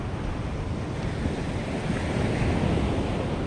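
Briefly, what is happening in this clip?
Small waves breaking on a sandy beach: a wave breaks and washes up the sand.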